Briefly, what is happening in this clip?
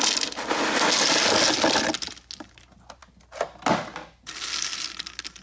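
M&M's and small Milk-Bone puppy biscuits poured from bags into a porcelain toilet bowl, rattling as they land.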